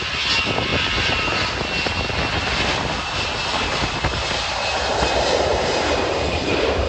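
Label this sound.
aircraft engine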